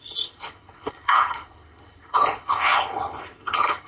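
Metal tailoring scissors snipping through fabric fused with buckram, several short sharp snips at uneven intervals.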